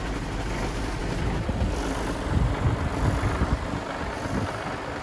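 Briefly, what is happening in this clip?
A heavy truck's diesel engine idling with a steady low rumble.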